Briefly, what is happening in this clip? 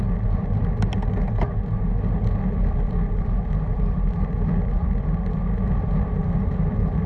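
Steady wind and road rumble on a bike-mounted action camera as it rides at racing speed in a pack of road bicycles.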